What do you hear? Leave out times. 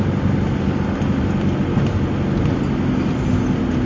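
Isuzu Panther's diesel engine and tyre noise droning steadily inside the cabin while it drives over a cracked, patched road, with scattered knocks and rattles from the rough surface.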